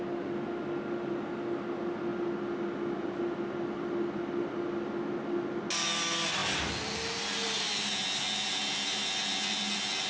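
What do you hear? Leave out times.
Workshop machinery: a steady hum.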